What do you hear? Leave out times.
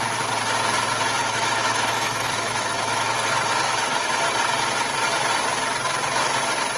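Metal lathe running with a steady hum and whine while a carbide tool takes facing cuts on a spinning nylon bar.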